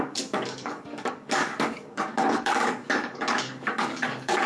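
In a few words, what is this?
pool table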